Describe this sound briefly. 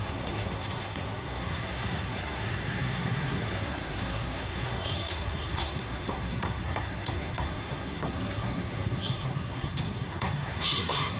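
Cleaver chopping roast pork.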